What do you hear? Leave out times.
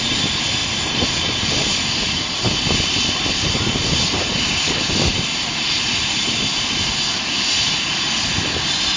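Airbus EC135 air ambulance helicopter running on the ground with its rotor turning: a steady twin-turbine and Fenestron whine over rotor rumble.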